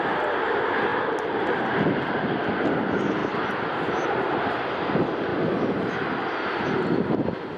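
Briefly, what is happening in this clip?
The six Progress D-18T turbofan engines of an Antonov An-225 Mriya, giving a loud, steady jet noise as the aircraft rolls out along the runway after landing.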